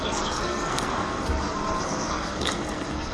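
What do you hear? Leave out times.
Birds chirping in short, scattered calls over a steady background hiss.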